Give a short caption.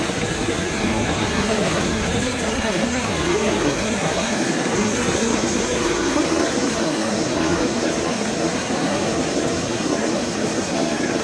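Propeller aircraft's piston engine running steadily.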